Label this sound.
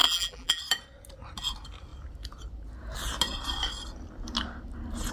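eating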